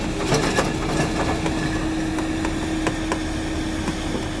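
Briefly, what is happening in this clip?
Diesel engine of an excavator working from a barge, running steadily with a constant hum, with a few sharp knocks and clanks from the machine's bucket and arm.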